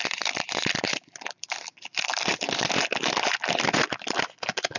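Foil wrapper of a Panini Unparalleled football card pack crinkling and tearing as it is ripped open by hand, a dense run of crackles that thins out briefly about a second in.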